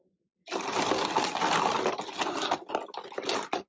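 Dozens of small plastic Bath & Body Works PocketBac hand sanitizer bottles clattering against each other and the floor as they are poured or shuffled. A dense rattle starts about half a second in, lasts about three seconds, and breaks into a few separate clacks near the end.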